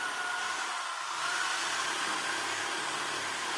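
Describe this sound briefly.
Drill spinning a 3M rubber eraser wheel against a fibreglass camper pop top, scrubbing off decal and glue: a steady motor whine over a rough rubbing hiss.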